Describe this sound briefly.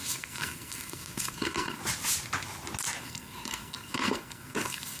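Dry, crinkly crackling as cornstarch is shaken out over ice, most likely from its package.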